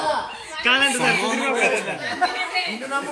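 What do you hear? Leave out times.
Several people talking over one another in a room: lively overlapping chatter.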